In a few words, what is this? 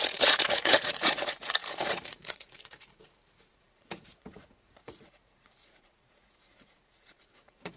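foil wrapper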